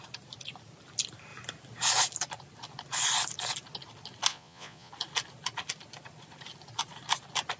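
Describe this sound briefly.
Close-miked chewing of noodles and pork trotters: wet mouth clicks and smacks, with a few louder ones now and then.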